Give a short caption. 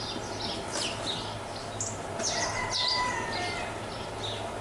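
House sparrows chirping faintly in short, scattered calls as they forage, with a chicken clucking now and then in the background.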